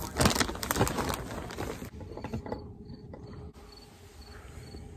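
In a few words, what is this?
cricket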